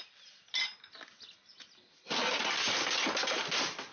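Two sharp metallic clinks of hand tools being set down among scrap, then nearly two seconds of loud clattering as scrap parts are pulled and knocked about.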